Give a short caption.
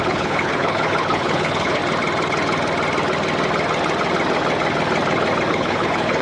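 A short run of beeps.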